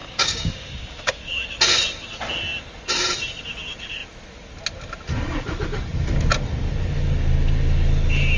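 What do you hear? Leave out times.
Iveco Stralis cab: scattered clicks and knocks.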